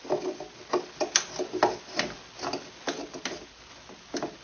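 Metal lever handle being fitted onto a newly mortised lock in a wooden window sash and worked by hand, giving an irregular run of small metallic clicks and knocks from the handle and latch.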